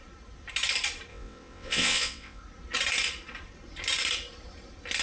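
Ratcheting wrench clicking in short bursts about once a second as it is swung back and forth, tightening the 10 mm main cap side bolts on an LS engine block.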